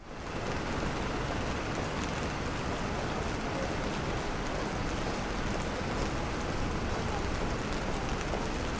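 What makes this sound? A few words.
rain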